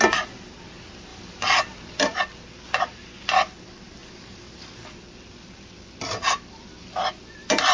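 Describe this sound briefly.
Metal tongs clacking irregularly against a black skillet as chicken, bell peppers and onions are tossed, over a steady sizzle of frying.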